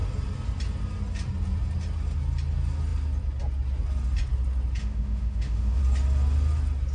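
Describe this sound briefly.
Ford F600 truck engine running under way, heard from inside the cab.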